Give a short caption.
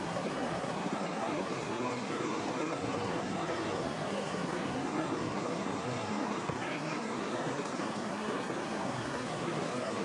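Whitewater river rapids rushing steadily: a loud, constant noise of churning water over boulders.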